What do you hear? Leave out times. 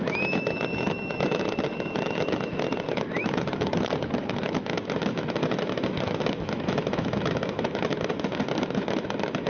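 Fireworks finale: a dense, continuous barrage of shell bursts and crackle.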